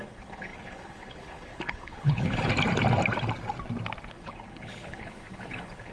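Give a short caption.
A scuba diver breathing underwater through a regulator.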